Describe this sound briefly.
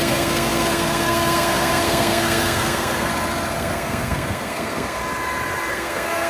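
Lada Niva's 1.7-litre fuel-injected four-cylinder petrol engine idling steadily.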